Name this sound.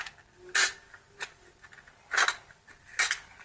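screwdriver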